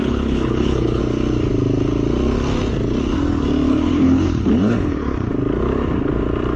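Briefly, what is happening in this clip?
Enduro dirt bike engine running continuously while being ridden off-road, its revs rising and falling the whole time.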